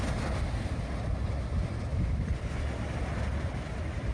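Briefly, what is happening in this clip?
Small waves washing in on a sandy beach.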